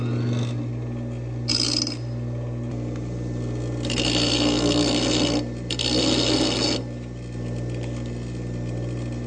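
Bench grinder running with a steady hum while a small steel brake-mount tab is pressed against the wheel in four short grinding passes, the longest about four seconds in.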